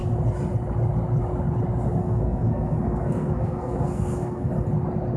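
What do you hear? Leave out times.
A steady low rumble with a constant, even hum inside a Toyohashi Railway Mo780-series tram standing still.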